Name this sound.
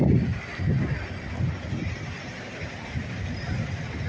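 background noise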